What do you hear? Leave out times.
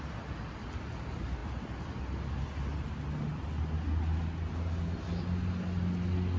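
Street traffic noise: a steady hum of vehicles on the road.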